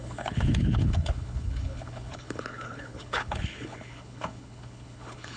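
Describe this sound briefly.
Small plastic and metal clicks and taps as a DDR3 laptop RAM stick is handled and pushed into its slot.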